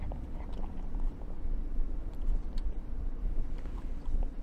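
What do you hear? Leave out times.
A cat crunching dry kibble, in runs of crisp crunches with short pauses between them.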